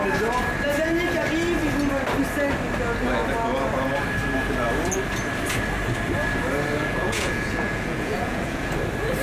Mons, Belgium - K8strax race - Leaving the Mons station
After an exhausting race, our scouts are leaving us and going back home, sometimes very far (the most is 3 hours by train, the normal path is 1h30). Here, the 1250 scouts from Ottignies and near, are leaving using the train we ordered for us. Everybody is joking, playing with water in the wc, and activating the alarm system. Hüüh ! Stop boys ! At the end, train is leaving. At 10:47 mn, we can here the desperate station master saying : They are gone !!!